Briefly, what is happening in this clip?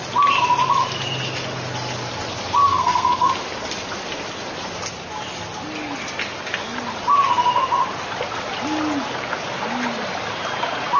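Zebra doves (perkutut) cooing.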